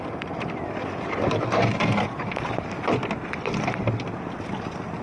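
Wet gill net hauled in over a boat's side, with water dripping and splashing off the mesh and scattered taps and knocks as net and fish land in the hull; one sharper knock about three seconds in.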